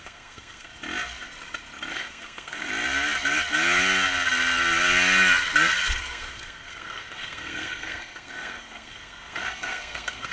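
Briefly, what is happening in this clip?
Dirt bike engine running as it is ridden over a rough trail, its pitch rising and falling with the throttle.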